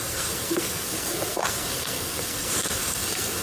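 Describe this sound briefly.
Campfire embers under a skillet of heating oil, giving a few scattered crackles and pops over a faint steady background.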